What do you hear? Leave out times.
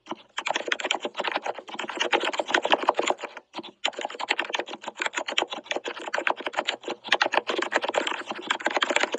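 Fast typing on a computer keyboard: a dense, continuous run of key clicks, broken by short pauses several times.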